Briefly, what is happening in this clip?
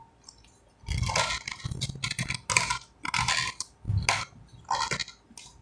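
Plastic ring light and tripod mount being handled and screwed together: scattered clicks, knocks and rattles as the light is twisted onto its stand.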